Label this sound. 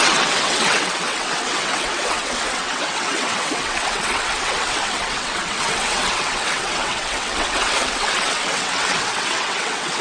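sea waves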